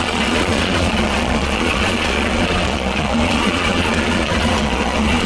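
Small drum mixer running steadily, its drum turning with dry granular duck feed tumbling and rushing inside over a constant mechanical hum.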